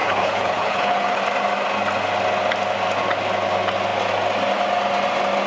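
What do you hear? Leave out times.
Dumpling-making machine running steadily, its forming mechanism clattering and whirring as dumplings come off the chute.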